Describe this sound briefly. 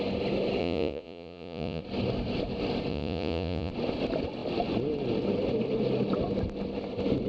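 Swimming pool heard from underwater: a steady low hum under muffled rushing water noise.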